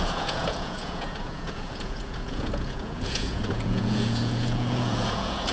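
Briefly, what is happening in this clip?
A vehicle being driven, heard from inside the cab: steady road and engine noise.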